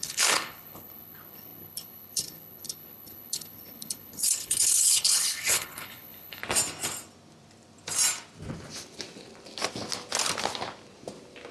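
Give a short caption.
Scattered clicks, light clinks and knocks from the roof tent's metal tensioning rods being handled and stowed.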